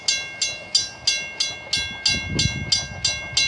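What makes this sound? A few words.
crossing bell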